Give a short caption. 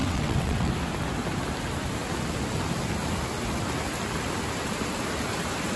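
Heavy rain falling steadily.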